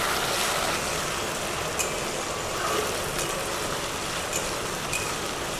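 Diced potatoes frying in mustard oil in a kadai, a steady sizzle, with a few faint clicks of the spatula as they are stirred.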